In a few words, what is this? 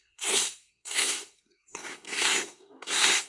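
scraping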